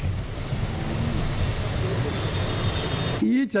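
Steady low engine rumble with hiss, like a motor vehicle running close by; a man's voice comes back in near the end.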